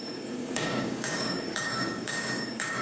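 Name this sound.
forging hammer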